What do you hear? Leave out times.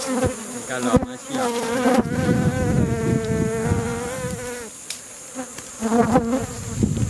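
Honey bees from a basket hive that is being taken down, buzzing around and close past the microphone.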